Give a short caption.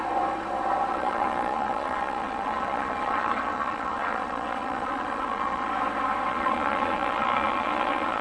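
A steam locomotive working hard at the head of a passenger train, heard at a distance as a steady, continuous sound from its exhaust and running gear, with tones that slowly fall in pitch.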